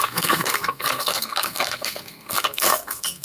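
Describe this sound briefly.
Plastic soft-bait bag crinkling and rustling as it is handled and pulled open at the top.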